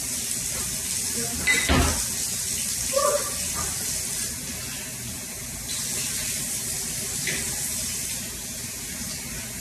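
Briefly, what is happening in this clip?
Kitchen sounds: a few clinks and knocks of dishes over a steady hiss.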